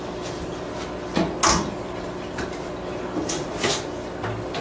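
Handling noises: a few short, sharp clacks and light rattles, the loudest pair about one and a half seconds in, as a polycarbonate lid sheet is picked up and moved, over a steady low hum.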